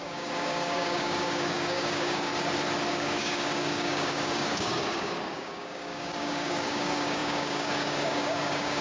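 Steady machine hum of a 5-ton electro-hydraulic close-die forging hammer. About halfway through, the ram strikes the hot blade forging in the die once with a sharp, heavy blow.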